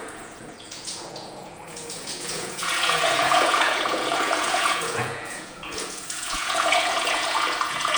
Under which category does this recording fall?
Sound effects > Natural elements and explosions